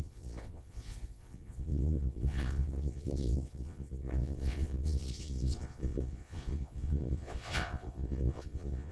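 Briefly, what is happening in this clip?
Wet laundry being handled and hung on a line: cloth rustling and flapping, with irregular gusts of wind buffeting the microphone.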